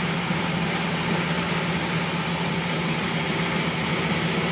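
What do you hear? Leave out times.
Diesel engine of a Scania N230UB single-decker bus running steadily, heard from inside the saloon together with the bus's road and body noise.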